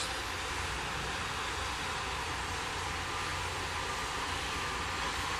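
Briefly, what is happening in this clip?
Heavy diesel earthmoving machines running with a steady low rumble.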